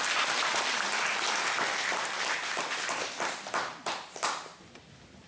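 Audience applauding, then dying away to a few last separate claps about four and a half seconds in.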